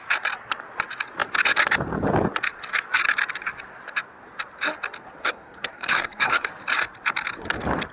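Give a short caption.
Wind rushing over the microphone of a small onboard camera on a descending model rocket.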